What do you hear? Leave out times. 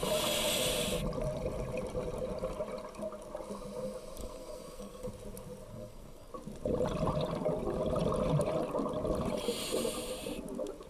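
Scuba diver breathing through a regulator underwater.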